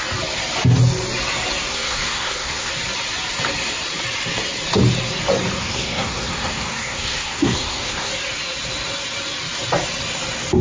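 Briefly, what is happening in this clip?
Steady hiss of running water in a bathtub during a cat's bath, with a few short knocks scattered through.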